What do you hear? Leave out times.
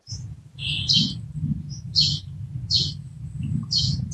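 Small birds chirping.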